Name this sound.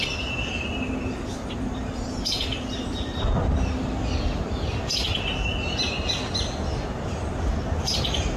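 bird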